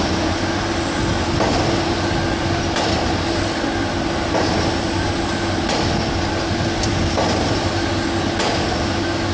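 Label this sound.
construction machinery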